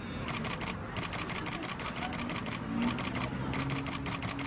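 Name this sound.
camera shutter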